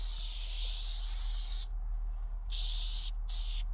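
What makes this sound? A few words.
spray paint can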